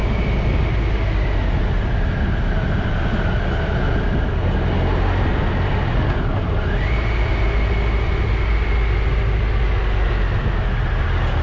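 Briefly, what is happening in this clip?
Motorcycle engine and wind noise while riding. The engine's pitch sags and climbs again several times as speed and gears change.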